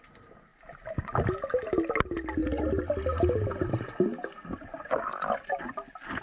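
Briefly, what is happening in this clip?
Underwater gurgling and bubbling of water, heard through a camera submerged with a diver, with low rushing water noise.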